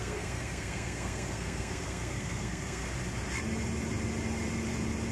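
Diesel engine of a backhoe excavator running steadily as it holds a speedboat up in slings. A steady hum joins a little past halfway, and the sound cuts out briefly near the end.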